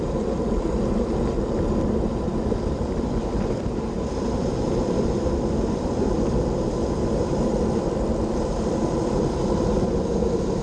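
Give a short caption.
Wind rushing over a bicycle-mounted camera on a road descent: a loud, steady rumble that never lets up.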